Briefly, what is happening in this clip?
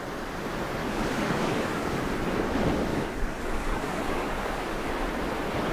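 Waves washing onto a beach with wind.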